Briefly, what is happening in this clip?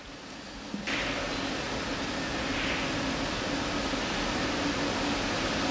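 Snooker balls clicking.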